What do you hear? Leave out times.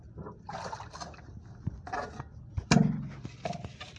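Spade blade chopping into the tree roots that block a sewer manhole: a series of sharp, irregularly spaced strikes, sometimes two in quick succession.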